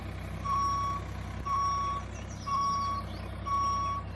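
A vehicle reversing alarm beeping about once a second, each beep about half a second long, over a steady low engine rumble.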